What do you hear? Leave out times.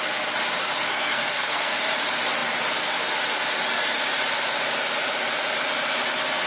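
Gas torch burning with a steady loud hiss as its flame heats bronze metalwork.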